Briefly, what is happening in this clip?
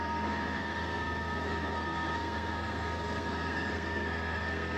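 Eurocopter AS332 Super Puma twin-turbine helicopter in flight, heard inside the cabin: a loud, steady low drone with several constant high whining tones over it.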